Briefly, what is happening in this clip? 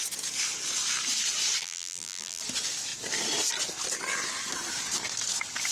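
Close rustling and scuffing noise with scattered short knocks, made by a baby elephant moving and brushing right against the recording phone in the dirt.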